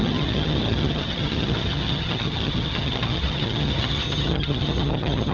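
Wind buffeting the microphone over the steady rush of water past the hull of a sailboat moving fast, with a few short clicks near the end.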